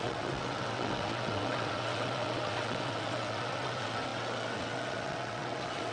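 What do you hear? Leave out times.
Steady mechanical hum of running machinery, with a few light clicks and knocks.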